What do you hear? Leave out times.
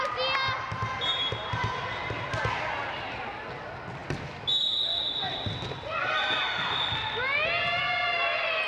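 Volleyball game sounds in a large gym hall: sneakers squeaking on the sport court, the ball being struck, and players' and spectators' voices.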